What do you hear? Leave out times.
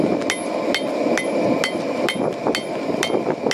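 Hand forging.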